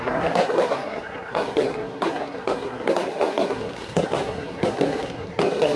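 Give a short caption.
Aerial fireworks bursting overhead.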